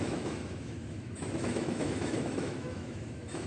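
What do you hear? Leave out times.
Freight train of loaded flatcars rolling past close by, wheels clattering on the rails.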